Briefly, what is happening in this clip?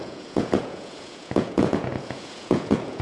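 Fireworks going off in a dense barrage of sharp bangs and crackles.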